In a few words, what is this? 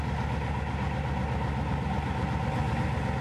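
diesel locomotive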